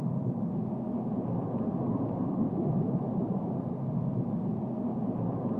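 Steady low rumble of working barge machinery.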